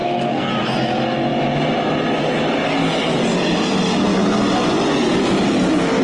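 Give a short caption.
A pack of dirt-track sportsman race cars racing around a dirt oval, several engines at full throttle together. The engine note drones steadily, its pitch shifting as the cars pass and lap.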